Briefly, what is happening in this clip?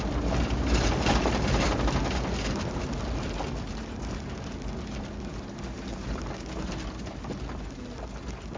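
A 2020 Kia 4x4 driving on a loose gravel dirt road, heard from inside the cab: a steady low road and engine rumble with dense crackling of tyres on stones.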